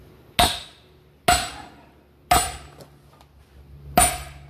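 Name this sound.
hammer on wedge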